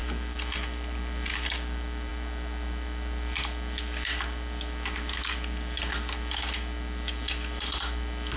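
Computer keyboard keys clicking faintly in scattered, irregular keystrokes as a line of code is typed, over a steady low electrical hum.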